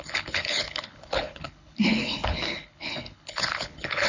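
A Bengal cat scooping treats out of a treat tub with its paw: irregular scraping and rustling inside the tub, with a couple of sharp clicks of treats knocking against it.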